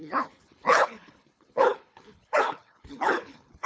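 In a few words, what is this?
dog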